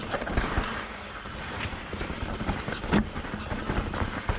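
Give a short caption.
Mountain bike riding fast down a dirt forest trail: tyres rolling and crunching over dirt and roots, with frequent sharp knocks and rattles from the bike over bumps, and rushing noise of air over the microphone.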